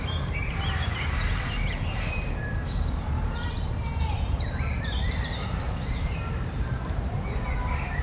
Hampstead Parish Church Churchyard, Hampstead, London - Hampstead Parish Church Churchyard
birds, people chatting, construction site nearby
18°C
5 km/hr 130
Greater London, England, United Kingdom, 30 March